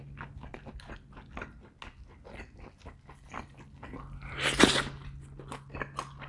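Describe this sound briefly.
Close-miked chewing of rotisserie chicken with the mouth closed: a steady run of small wet clicks and smacks.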